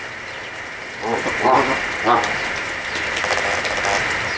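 Geese giving a few short low calls between about one and two and a half seconds in, the middle two louder.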